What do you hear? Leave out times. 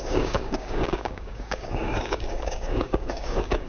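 Soft crushed ice crunching in a dense crackle as it is chewed in big bites, mixed with a metal spoon scooping and scraping through a tray of the crushed ice.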